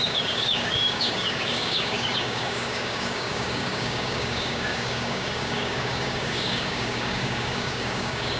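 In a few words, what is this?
songbird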